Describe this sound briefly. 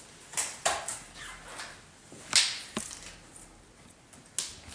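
Clear protective plastic film being peeled off an aluminium splashback panel.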